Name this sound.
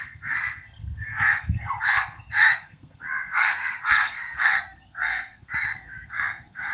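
crow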